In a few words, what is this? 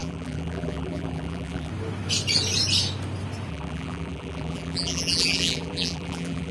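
bird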